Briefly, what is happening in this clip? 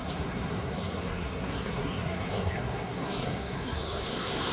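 Low steady hum of a First Great Western HST Class 43 power car idling at a standstill.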